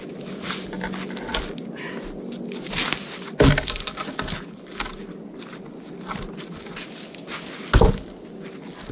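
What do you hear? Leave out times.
Logs dropped one at a time onto snowy ground: a few heavy thuds among crunching footsteps in snow.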